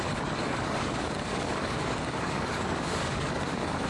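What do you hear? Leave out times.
Steady wind rush over the microphone of a Honda CTX700N motorcycle cruising at highway speed.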